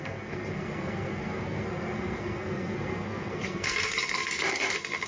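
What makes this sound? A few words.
frying oil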